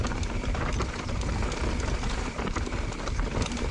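Downhill mountain bike riding fast over a rocky dirt trail: tyres crunching over loose stones, with a dense, rapid rattle of the bike over the bumps and a steady low rumble.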